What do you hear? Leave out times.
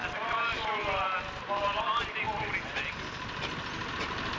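Vintage lorry engine running as it moves slowly past.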